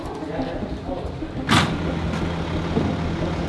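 Indistinct voices over the low, steady hum of an idling vehicle engine, with a sharp knock about one and a half seconds in.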